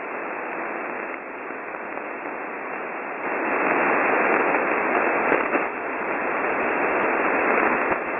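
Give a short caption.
Shortwave receiver static from an online WebSDR: a steady, band-limited hiss with no buzzer tones in it, the sign that UVB-76 (the Buzzer) is off the air.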